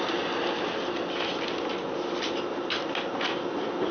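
Pages of a Bible being leafed through, with a few soft, crisp rustles of paper, most of them about three seconds in.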